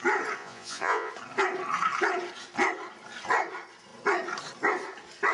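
Dog barking over and over while playing with another dog over a toy: about nine sharp barks, evenly spaced at roughly one every two-thirds of a second.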